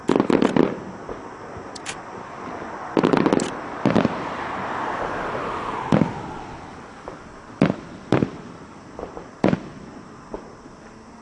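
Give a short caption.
Aerial fireworks shells bursting, about a dozen sharp bangs, some coming in quick clusters of two or three.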